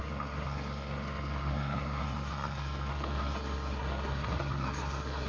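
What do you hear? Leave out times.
Caterpillar D3 crawler dozer's diesel engine running steadily as the dozer moves along.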